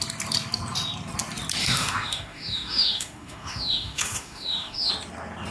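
Birds chirping in the background, a string of short, falling calls, with a few light clicks and scrapes of a small knife against a wooden cutting board and a plate; the sharpest click comes about one and a half seconds in.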